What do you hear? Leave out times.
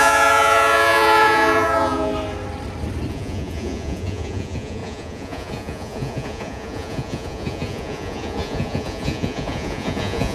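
Diesel locomotive horn sounding a multi-note chord as the train approaches.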